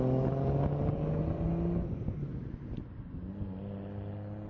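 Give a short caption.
Nissan Skyline R32 pulling away hard and accelerating through the gears.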